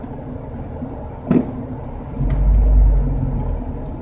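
Idling car engine heard from inside the cabin in stop-and-go traffic, a steady low rumble. A single short knock comes about a third of the way in, and past the middle a deep engine rumble swells for about a second and a half before settling back.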